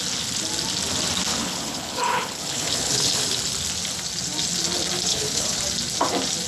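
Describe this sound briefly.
Chopped onions and green chillies sizzling in hot oil in a kadai, a steady hiss with scattered small crackles.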